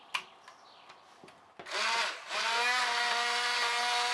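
Immersion (stick) blender puréeing chunky vegetable and mushroom soup in a saucepan. There is a single sharp click about a third of a second in. The motor starts about two seconds in, dips briefly, then runs with a steady high hum.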